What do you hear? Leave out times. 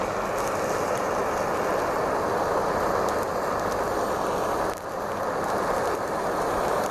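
Handheld gas torch flame hissing steadily as it burns over a large armoured sucker fish, with a few brief dips in the sound.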